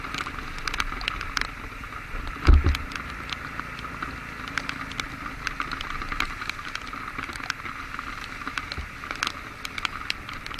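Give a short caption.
Heavy rain: raindrops striking the camera in many sharp ticks over a steady hiss of rain and wet road.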